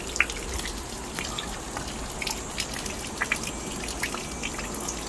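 Rain dripping outdoors: scattered, irregular drops landing on wet ground, leaves and puddles, over a faint steady hiss.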